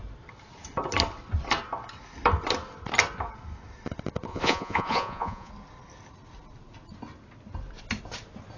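A 12-ton hydraulic shop press being pumped to force a square rebar broach through steel plate: irregular metallic clicks and clanks, with a quieter stretch of a few seconds past the middle.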